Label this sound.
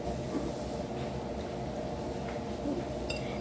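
dishes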